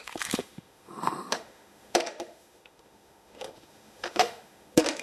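Small plastic ketchup bottle knocked against a granite countertop and handled, about eight sharp, irregular knocks with short pauses between them: working loose an ice cube frozen inside the bottle.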